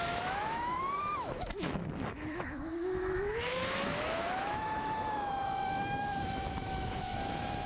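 A 5-inch FPV racing quadcopter's four EMAX RS2205 brushless motors spinning three-blade props, whining over a rush of wind. The whine climbs, drops steeply about one and a half seconds in as the throttle is cut, sweeps back up over the next few seconds, then holds nearly steady.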